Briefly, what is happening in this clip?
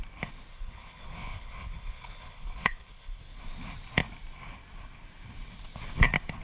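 Irregular metal clicks, clinks and scrapes from tooling being handled on a metal lathe: the quick-change tool post's locking lever being worked and a tool holder taken off and refitted.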